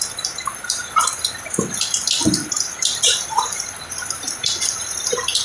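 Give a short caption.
Mason's trowel working wet cement mortar on a brick course: an irregular string of faint short wet slaps, taps and scrapes.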